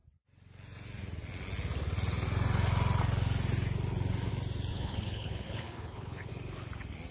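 A motor vehicle's engine passing close by, swelling to its loudest about two and a half seconds in and then slowly fading away.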